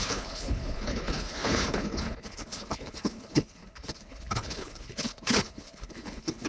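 Scissors cutting into a cardboard shipping box, with scraping and rustling of the cardboard and a few sharper clicks about two seconds apart.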